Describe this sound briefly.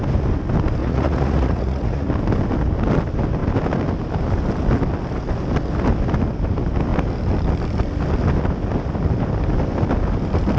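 Heavy wind noise on a camera microphone at riding speed, over the steady running of a small single-cylinder pit bike engine.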